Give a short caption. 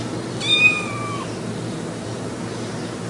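Cats meowing.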